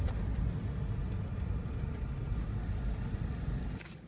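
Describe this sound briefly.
Steady low rumble of a vehicle's engine and road noise, heard from inside the cab while driving.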